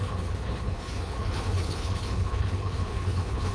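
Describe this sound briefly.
Transit bus driving, heard from inside the passenger cabin.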